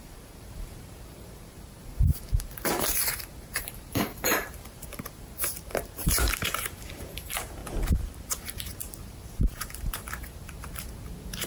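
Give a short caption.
Small plastic containers and a plastic egg clicking and tapping as they are opened and handled over a tray of glitter-topped slime, with two longer stretches of crunchy rustling.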